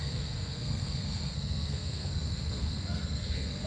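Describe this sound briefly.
Steady dusk chorus of insects, a continuous high shrill buzz, over a low steady rumble, with a few faint short chirps scattered through it.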